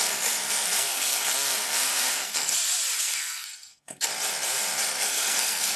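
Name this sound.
hammer drill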